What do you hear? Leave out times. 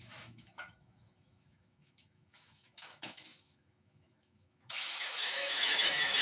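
A few faint clicks and knocks of tool handling.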